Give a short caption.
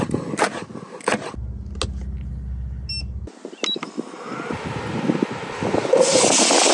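A chef's knife chopping bell pepper on a wooden cutting board, a few sharp strokes.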